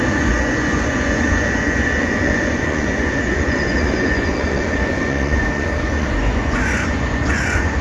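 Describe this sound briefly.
Koleje Mazowieckie double-deck train hauled by an EU47 electric locomotive moving past: a steady rumble of wheels on rail with several high whining tones.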